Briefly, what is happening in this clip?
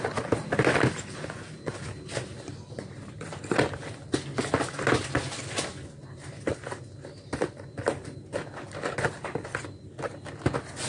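Cardboard Pocky snack boxes being set down and shuffled by hand on a table: irregular light knocks and taps, a dozen or so.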